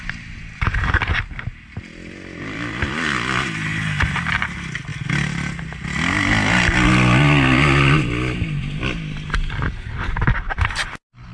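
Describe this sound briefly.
Husqvarna 125 motocross bike's engine revving up and down through the gears while riding a dirt track.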